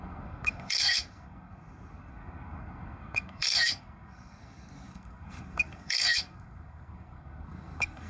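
The DJI Fly app's camera shutter sound plays four times, about two and a half seconds apart, each one marking a photo taken by the DJI Mavic 3 on a timed interval. Each is a faint tick followed by a short, crisp shutter click.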